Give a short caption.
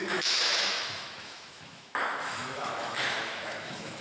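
Table tennis balls clicking off bats and table in short irregular hits, with people talking between them.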